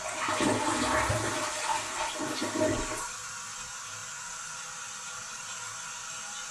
Sound effects > Objects / House appliances
WATRPlmb-Samsung Galaxy Smartphone, CU Toilet Flush, Air Tank Fill 01 Nicholas Judy TDC
A toilet flushing.
air-tank, fill